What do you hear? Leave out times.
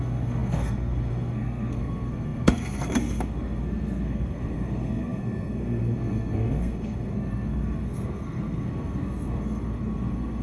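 Steady low mechanical hum of kitchen background machinery.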